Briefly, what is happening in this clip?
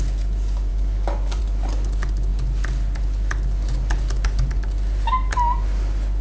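Computer keyboard typing: scattered key clicks over a low steady hum.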